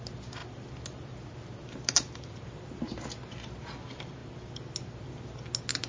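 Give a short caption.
Small 3D-printed plastic parts clicking and tapping against each other as they are handled and fitted together by hand.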